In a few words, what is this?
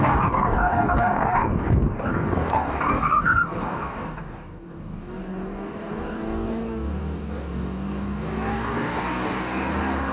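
car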